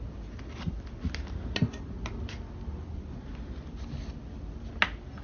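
Plastic spoon scraping canned cat food out of a small can and tapping it onto a plastic zip-top bag: scattered faint clicks and taps, the sharpest about four and a half seconds in.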